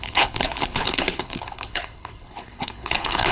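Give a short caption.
Nail clipper prying metal staples out of a clear plastic clamshell package: irregular clicks and plastic crinkling and crackling, in scattered clusters.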